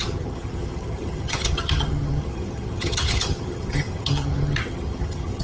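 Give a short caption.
Computer keyboard keystrokes: irregular clicks coming in short clusters, over a faint steady hum.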